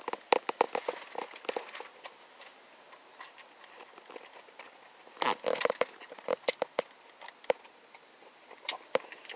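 Biting into and chewing a cheeseburger topped with fries and cheese: faint, scattered mouth clicks and soft crunches. There is a short cluster of louder crackles about five and a half seconds in.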